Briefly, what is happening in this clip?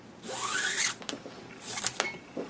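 Paracord pulled through a tight weave wrapped on a Type 81M underfolder stock, with a rasping, zipper-like rub. There are four separate pulls, each rising in pitch as the cord runs through.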